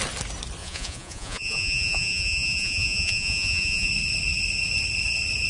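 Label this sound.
insect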